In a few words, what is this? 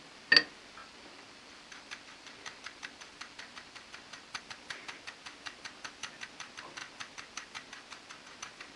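chopsticks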